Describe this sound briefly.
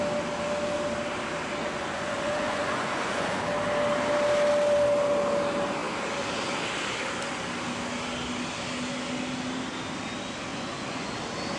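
Airbus A321neo's Pratt & Whitney PW1100G geared turbofan engines running at taxi power as the jet rolls past: a steady high whine over a broad engine rumble.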